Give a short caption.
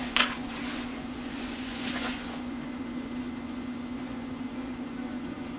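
Steady low room hum.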